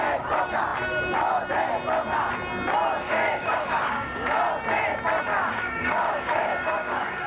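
A crowd of protesters shouting and chanting together, many voices at once.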